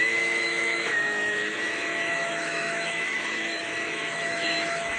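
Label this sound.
vacuum cleaner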